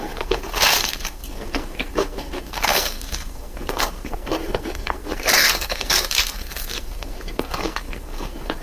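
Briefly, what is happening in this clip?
Close-miked eating: biting into and chewing a crispy croffle topped with whipped cream and fresh strawberries, with repeated short crunches.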